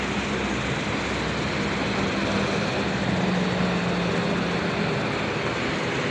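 A steady engine drone with a low hum, over a constant wash of noise.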